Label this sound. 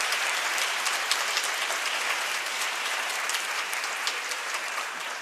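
audience applause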